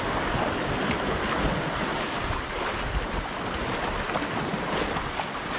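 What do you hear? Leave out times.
Sea surf washing and breaking over shoreline rocks in a steady rush, with wind gusting on the microphone.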